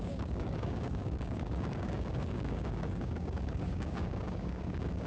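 Speedboat engine running steadily under way, a constant hum, with wind buffeting the microphone.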